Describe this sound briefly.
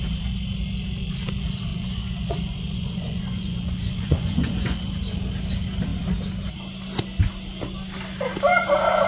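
Rooster crowing.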